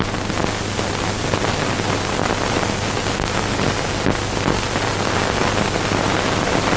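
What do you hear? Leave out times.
Surface noise of a worn, scratched film print's soundtrack.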